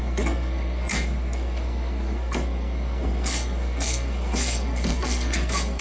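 Scattered light clicks and short ticking bursts at uneven intervals from hardware on the enclosure's frame being assembled by hand from underneath, over a steady low hum.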